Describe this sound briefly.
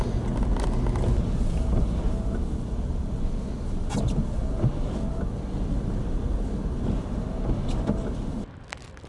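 Steady low rumble of a car driving on a snow-covered highway, heard from inside the cabin.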